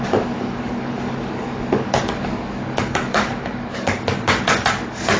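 Wire whisk beating thick chocolate cake batter in a plastic bowl: the whisk taps and clicks against the bowl, sparse at first, then several quick ticks a second from about two seconds in. A steady low hum runs underneath.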